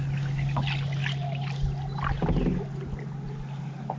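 Fishing boat sitting on calm water with a steady low hum, and a few short clicks and knocks; the loudest comes about two and a half seconds in.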